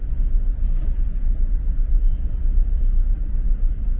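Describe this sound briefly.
Deep, steady rumble of a car ferry's engines and hull vibration, Ocean Tokyu Ferry's Shimanto under way.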